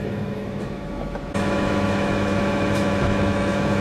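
A steady hum of several held tones over a background hiss. It is quieter at first, then steps up abruptly nearly one and a half seconds in and stays level.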